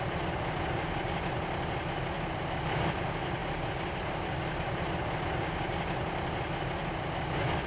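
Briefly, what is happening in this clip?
An engine idling steadily: a constant, even mechanical rumble with a few brief small swells in level.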